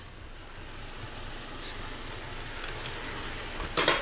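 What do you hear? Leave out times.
Vegetables sizzling in sauce in a skillet while a wooden spatula stirs and scrapes through them.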